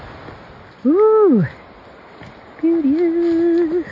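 A man's voice: a short 'oh' that rises and falls about a second in, then a steady hummed note held for about a second near the end.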